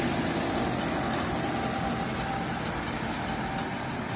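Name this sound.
tractor engine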